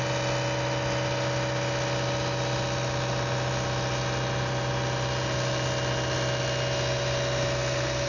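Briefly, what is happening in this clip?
John Deere 85G compact excavator's diesel engine running steadily with its hydraulics under load, holding a 3,600 lb concrete block at the machine's tipping point.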